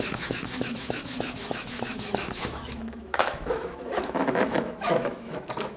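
Yellow plastic hand balloon pump worked rapidly, about four short hissing strokes a second, filling a black latex balloon, stopping about two and a half seconds in. Then the inflated latex balloon is handled and knotted, with rubbing noises.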